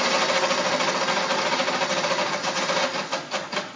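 Rockford metal lathe running with a steady whine while a boring bar cuts the bore of a cast-iron tractor hub. About three seconds in the sound fades in uneven pulses and dies away as the spindle winds down.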